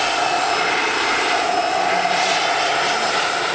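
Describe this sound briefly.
Turbine-powered radio-controlled scale model of an Airbus H145 helicopter in flight: a steady turbine whine with the rotors.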